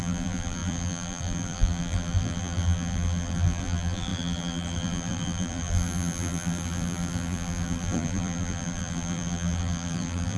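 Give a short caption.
JR 721 series electric train standing at the platform.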